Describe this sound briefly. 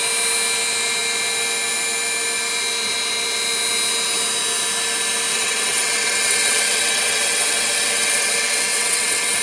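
Rotor of a Boeing 737 vertical gyroscope (model 314) spinning at its stabilized running speed: a steady whine made of several fixed tones over a high hiss.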